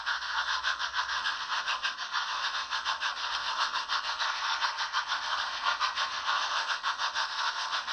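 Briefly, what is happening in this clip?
On30 model steam locomotive's Tsunami sound decoder playing fast, even steam exhaust chuffs through its small onboard speaker as the train runs, with the model's wheels and mechanism rattling along the track.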